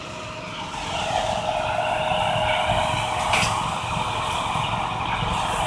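Pelonis evaporative (swamp) cooler's fan running at its low speed setting: a steady rush of air with a steady hum, growing a little louder about a second in.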